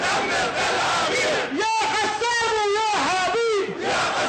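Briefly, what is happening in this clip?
Protest chant in call and response.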